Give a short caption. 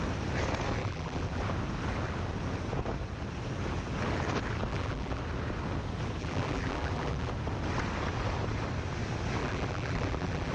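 Speedboat under way at sea: heavy wind noise buffeting the microphone over the steady low drone of the boat's engine, with frequent short slaps and splashes as the hull runs through the waves.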